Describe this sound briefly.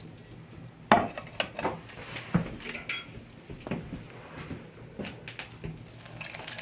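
Cookware and kitchen utensils knocking and clinking: a metal pot and a knife handled while cauliflower is cut and broken into the pot, with irregular sharp knocks throughout.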